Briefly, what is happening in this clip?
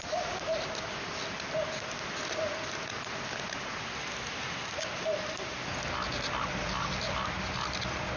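Knife blade slicing and shaving fresh wood while carving a spoon blank: irregular short cutting clicks and scrapes.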